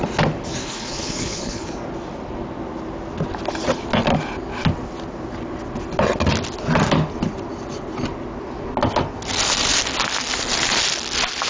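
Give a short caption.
Plastic bag crinkling and irregular clicks and knocks as a Willcox & Gibbs cast-iron hand crank on its wooden base is unwrapped and handled.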